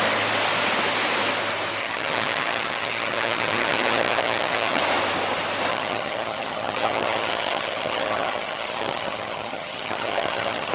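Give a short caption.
Surf washing onto a beach.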